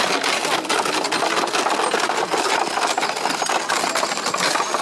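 Wooden spoked wheels of a small field-cannon carriage rolling over a gravel path: a continuous, dense rattle of small clicks.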